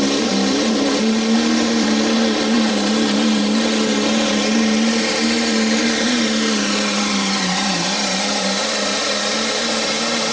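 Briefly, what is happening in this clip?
Cummins turbo-diesel in a Pro Stock Diesel four-wheel-drive pulling truck, running flat out under load as it drags the sled: a loud, steady high-revving drone with a high turbo whine.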